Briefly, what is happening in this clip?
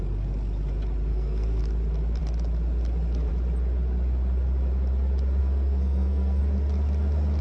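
Replica WWII Jeep's engine running under way, a steady low drone that slowly rises in pitch and grows a little louder as the Jeep gathers speed, with wind and road noise around it.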